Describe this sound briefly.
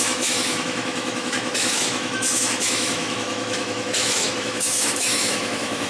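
Automatic vertical pouch packing machine for chocolate balls running: a steady motor hum with frequent sharp clicks and clacks from its mechanism.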